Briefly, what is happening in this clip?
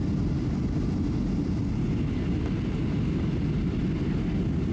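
Steady cabin noise inside a Boeing 737-700 on approach: the CFM56 jet engines and the airflow around the fuselage make an even, deep roar that holds unchanged throughout.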